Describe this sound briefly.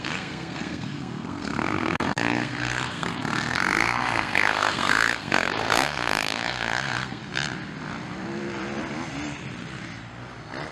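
Motocross bike engines revving up and dropping back again and again as the riders open and close the throttle, with several louder swells as bikes pass close.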